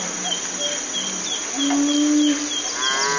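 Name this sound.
cow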